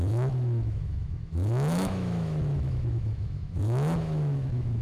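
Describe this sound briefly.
1974 Triumph TR6's straight-six engine running through a Pacesetter exhaust, harsh and loud.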